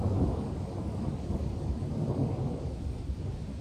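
Rolling thunder: a long low rumble that is loudest at the start and slowly fades.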